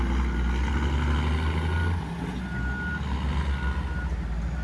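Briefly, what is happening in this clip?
Heavy diesel engines of a wheel loader and dump trucks running under load, with a backup alarm beeping repeatedly over them.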